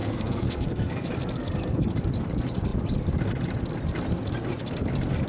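Battery-operated electric zoo cart in motion: steady tyre rumble on the paved path, with the open body rattling and clicking.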